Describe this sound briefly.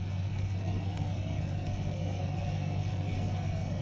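John Deere 8420 tractor's chip-tuned six-cylinder diesel running steadily under way on the road, a deep, even drone.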